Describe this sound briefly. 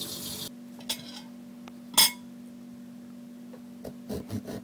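Handling noises as food is prepared: long rustling, like a plastic bag being handled, and scattered clicks and clinks of a plate and cutlery, over a steady low electrical hum.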